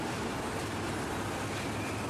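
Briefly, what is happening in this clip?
Sinotruk HOWO dump truck's diesel engine running steadily while its hydraulic hoist slowly raises the loaded bed to tip out rock, a constant low hum with a rattling mechanical din over it.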